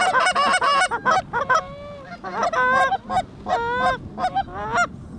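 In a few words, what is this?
goose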